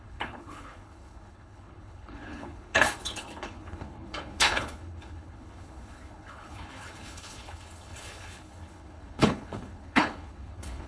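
Kitchen utensils and dishes handled on a wooden cutting board: a handful of short, sharp clinks and knocks of a knife and bowl, two of them close together near the end.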